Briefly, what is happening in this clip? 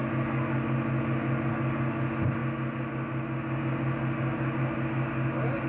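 Motorboat engine running steadily, a low pulsing drone.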